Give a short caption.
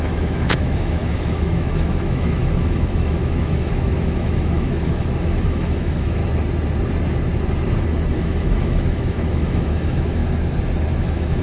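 A propeller airplane's engine drones steadily, heard from inside the cabin as it taxis.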